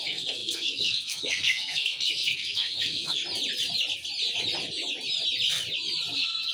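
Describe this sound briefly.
A flock of two-month-old desi chicks cheeping constantly in a high pitch, many voices overlapping, with some clucking.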